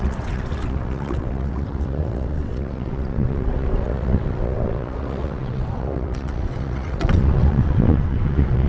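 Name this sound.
wind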